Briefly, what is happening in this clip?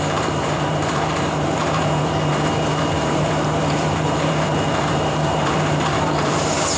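Steady low hum over constant background noise.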